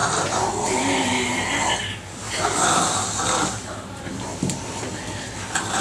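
A boy snoring: two long snores in the first four seconds, then quieter.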